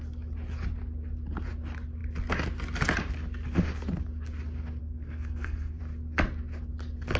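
Mystical Cats Tarot cards being shuffled by hand: short bursts of card rustling and flicking at irregular intervals, over a steady low hum.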